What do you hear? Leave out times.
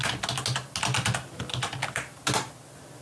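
Typing on a computer keyboard.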